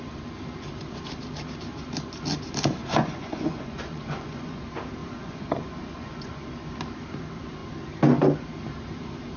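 Chef's knife cutting a yellow bell pepper on a wooden cutting board: a few scattered soft knocks and rubs of blade and pepper on the board, with the loudest, a quick pair of knocks, about eight seconds in.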